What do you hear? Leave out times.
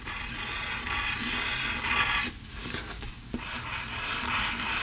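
Graphite pencil scratching across paper in a run of drawing strokes, in stretches broken by brief pauses.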